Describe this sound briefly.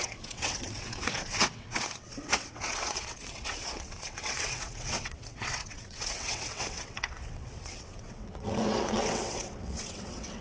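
Plastic courier packaging crinkling and rustling in short crackles as it is handled and torn open by hand.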